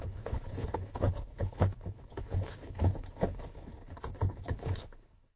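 Automatic gear shift lever of a 2002 Mercury Sable being worked through its positions: a quick, uneven series of mechanical clicks, clunks and scrapes, cutting off shortly before the end.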